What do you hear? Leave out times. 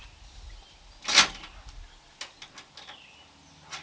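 Small hardware being handled while a screw is fitted into a chrome exhaust-tip flange on a truck's bed side.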